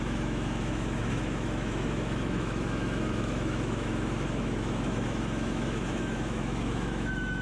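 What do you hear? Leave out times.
1998 Cub Cadet 3205 riding mower's engine running steadily while the tractor drives across grass mowing, with its PTO-driven deck freshly repaired.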